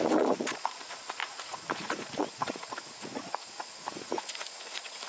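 Icelandic horses' hooves clip-clopping at an uneven pace. There is a short, louder puff of noise about half a second in.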